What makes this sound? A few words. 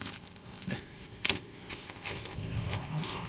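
ratchet wrench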